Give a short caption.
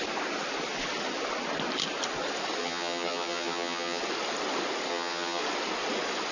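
Fast-flowing water of a shallow river riffle running steadily.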